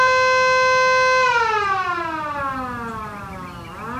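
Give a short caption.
Vixen Horns siren wailing.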